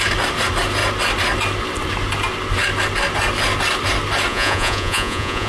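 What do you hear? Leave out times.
Small flat file rubbing in quick, light strokes across the tops of soldered copper-clad ties and rails, taking off the high spots. The strokes are faint and come in a steady run.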